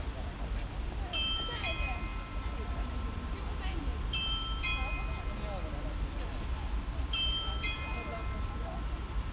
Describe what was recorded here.
Centre of the city, usually crowded. The recording done on a rainy day so the city life (noise) is less vivid than usual. Recorded on a Tascam DR-05 with Roland CS-10EM in-ear binaural microphones.